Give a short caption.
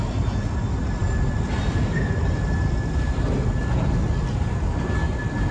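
Freight train of boxcars rolling across a stone arch railroad bridge overhead: a steady low rumble.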